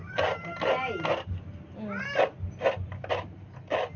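Coconut meat being scraped on a traditional serrated coconut grater, in rhythmic strokes about two a second, most evenly in the second half.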